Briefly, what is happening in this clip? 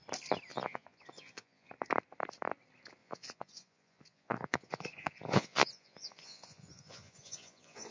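A black Labrador moving about on concrete and playing with a plastic toy.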